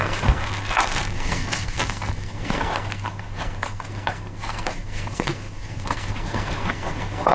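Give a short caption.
Cardboard and plastic packaging rustling and crinkling as a boxed microphone is unpacked, with many short knocks and scrapes of boxes and foam inserts against a wooden table, over a steady low hum.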